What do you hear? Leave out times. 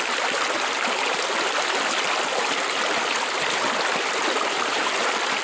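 Steady rush of flowing stream water, an even, unchanging hiss.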